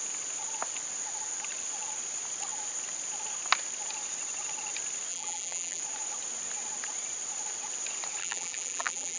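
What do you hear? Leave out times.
Steady high-pitched drone of insects.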